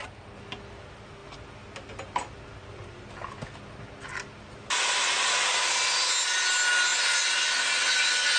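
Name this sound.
circular saw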